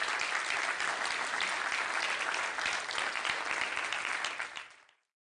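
Audience applauding, a dense spread of many hands clapping that fades out about four and a half seconds in.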